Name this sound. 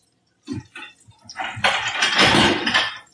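water tap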